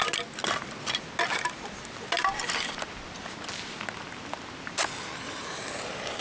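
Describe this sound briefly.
Sharp wooden knocks and clacks from kindling being split with a wooden baton and stacked in a metal fire pit: several in quick succession.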